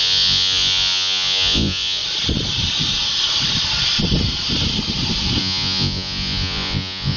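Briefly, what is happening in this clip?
Large trucks hauling trailers driving past: a steady hiss of tyres and air that slowly fades.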